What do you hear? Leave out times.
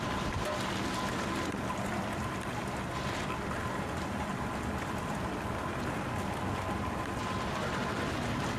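Steady rain falling, an even hiss with a few faint scattered ticks.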